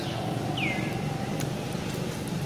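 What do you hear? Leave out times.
Outdoor ambience with a steady low rumble.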